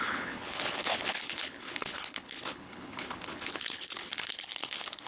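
Foil booster-pack wrappers crinkling as they are handled, an irregular run of crackles with a sharper snap about two seconds in.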